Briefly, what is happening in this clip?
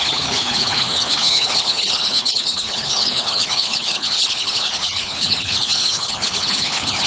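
A large flock of great-tailed grackles calling all at once: a dense, unbroken chatter of squeaks and clicks, with a few rising whistles standing out.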